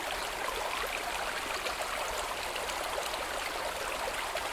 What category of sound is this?
Soundscapes > Nature